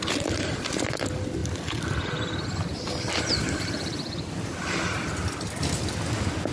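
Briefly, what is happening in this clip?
Stones and gravel knocking and crunching in a few scattered sharp clicks.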